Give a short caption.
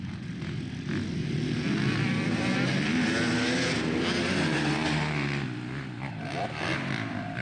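Motocross bikes riding a dirt track, their engines revving up and down as they accelerate and pass.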